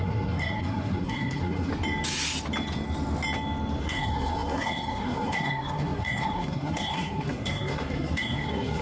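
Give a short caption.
Diesel freight locomotive sounding its horn for a grade crossing.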